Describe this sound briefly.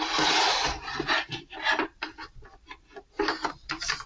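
Hard plastic parts of an action-figure display base being handled and fitted together on a wooden board: two scraping slides with a run of light clicks and knocks between them.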